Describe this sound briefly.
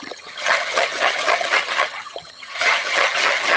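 Stream gravel being washed in a wire-mesh basket sieve shaken in shallow creek water while sieving for gold.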